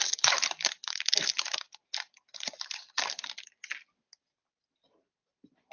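Foil wrapper of a hockey card pack crinkling and tearing as it is ripped open, dense crackling for about two seconds, then a few shorter rustles.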